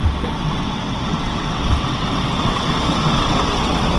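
A Jeep TJ driving toward the microphone along a dirt track, its engine and tyres on loose sand and gravel growing slowly louder as it approaches.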